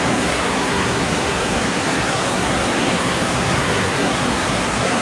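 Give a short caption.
Rushing water of a fast-flowing forest creek, a steady even hiss without breaks.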